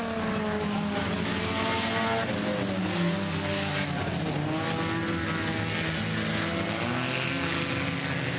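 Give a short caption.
A pack of dirt-track stock cars racing past, several engines running hard together. Their pitch slides down as each car goes by and climbs again as the cars accelerate.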